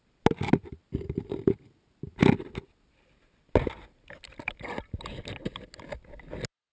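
Water sloshing and splashing against a waterproof action camera held at the water's surface, with knocks and scrapes of handling on the camera housing, in irregular bursts. It cuts off suddenly near the end.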